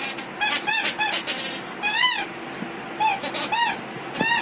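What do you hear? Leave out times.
A rubber squeaky dog toy chewed by a labradoodle puppy: a long run of short, high squeaks, each rising and falling in pitch. They come in irregular clusters of several at a time, with a few longer squeaks among them.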